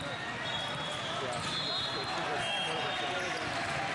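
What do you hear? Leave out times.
Busy indoor volleyball hall: many voices talking over each other, with volleyballs being hit and bouncing on the courts and short high sneaker squeaks on the sport-court floor.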